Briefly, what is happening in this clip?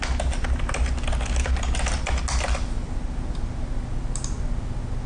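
Typing on a computer keyboard.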